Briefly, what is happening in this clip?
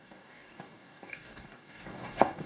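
Bengal kitten pouncing and scrabbling on a sheepskin rug at a string toy.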